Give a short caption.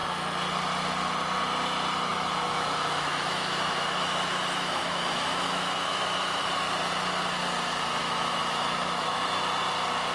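2010 Rayco RG1625A walk-behind stump grinder's gasoline engine running steadily as the machine is driven across pavement.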